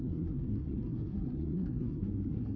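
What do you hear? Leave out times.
Cabin noise of a Boeing 737-800 in flight, heard from a window seat behind the wing: the CFM56-7B engines and the airflow past the fuselage make a deep, steady rumble that does not change.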